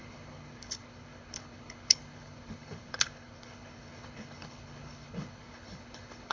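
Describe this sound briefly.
Small metal clicks and scrapes of a long hex key and set screws being handled and turned into plastic magazine holders on a workbench.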